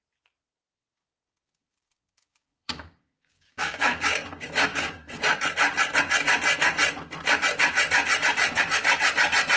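A hand hacksaw cutting through a metal pin held in locking pliers, in fast, even back-and-forth strokes. It starts with a single short scrape about two and a half seconds in, then saws steadily with a brief pause midway and stops right at the end.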